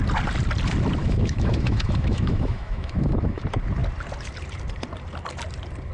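Wind buffeting the microphone over water slapping and splashing against a kayak hull, with many small sharp ticks; the wind eases about four seconds in.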